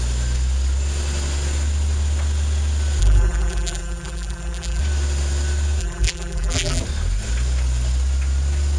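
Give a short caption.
Jeep Wrangler YJ's engine running low and steady as it crawls over boulders, a deep rumble with a faint high whine over it.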